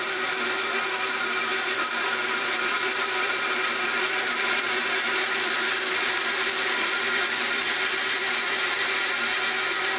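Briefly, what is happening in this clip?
A 14-inch bandsaw converted from wood to metal cutting.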